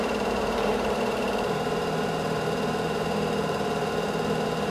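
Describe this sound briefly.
Super 8 film projector running with a steady mechanical whir and hum.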